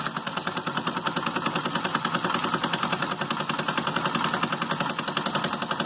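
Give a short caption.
Mamod model steam traction engine running under steam.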